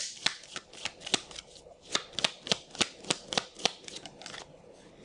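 A deck of Lenormand cards being shuffled by hand: a quick, irregular run of crisp card clicks and snaps that stops about a second and a half before the end.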